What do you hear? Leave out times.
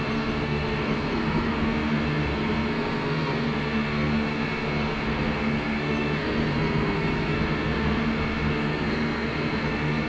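Syma X5C quadcopter's four small motors and propellers whining steadily in flight, loud and close through the drone's onboard camera microphone. Several tones run together, some wavering slightly as the throttle shifts.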